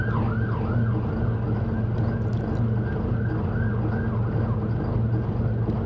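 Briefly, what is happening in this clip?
Emergency-vehicle siren heard from inside a Volvo Olympian bus.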